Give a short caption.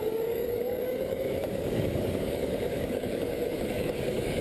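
Go-kart motor running at speed, heard onboard.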